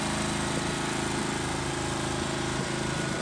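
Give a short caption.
Hustler Shortcut 1500 mower's air-cooled engine idling steadily.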